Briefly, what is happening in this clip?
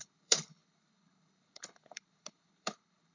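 Computer keyboard typing: irregular keystrokes in quick little runs separated by short pauses.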